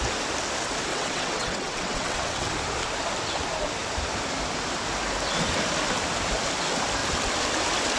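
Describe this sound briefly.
Flash floodwater rushing fast down a narrow stream channel: a steady, unbroken rush of churning water.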